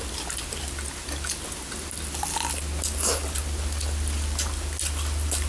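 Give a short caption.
A person chewing fried fish and rice eaten by hand: soft close-up mouth clicks and smacks, scattered irregularly, over a steady low hum.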